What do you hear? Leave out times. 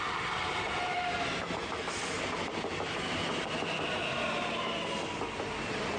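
A two-unit electric multiple unit passing at speed: wheels rumbling on the rails with clicks over the rail joints and the traction motors whining.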